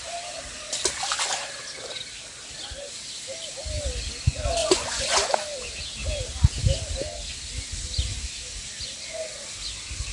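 Groundbait balls thrown into the water, landing with a few faint splashes, among repeated short bird chirps and a low rumble that starts partway through.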